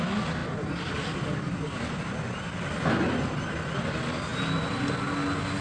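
Electric motor and propeller of a small foam radio-controlled model airplane buzzing in flight, the pitch shifting up and down with the throttle.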